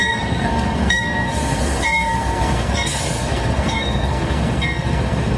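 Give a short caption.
Diesel freight locomotive approaching and passing, its engine rumble growing steadily louder.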